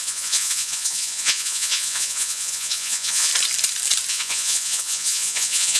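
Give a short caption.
Egg frying in hot oil in a small cast-iron skillet: a steady, loud sizzle with constant fine crackling and spitting of the oil.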